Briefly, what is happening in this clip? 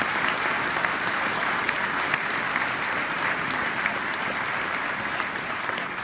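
A large crowd applauding.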